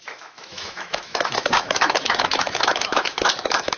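Applause from the room: a spread of hand claps that starts about a second in and quickly grows into dense, loud clapping.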